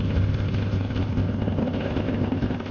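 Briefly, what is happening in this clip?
300 cc dirt bike engine running on a trail ride.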